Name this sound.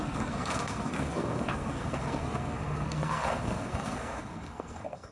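wheels rolling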